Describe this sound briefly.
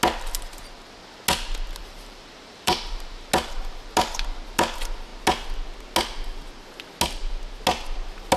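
Axe blows chopping into an upright wooden log post, about eleven sharp strikes.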